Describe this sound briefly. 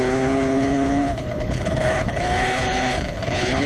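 Jawa 50 enduro motorcycle's small two-stroke single-cylinder engine being ridden hard, revving up through the gears. Its pitch climbs and drops back again and again.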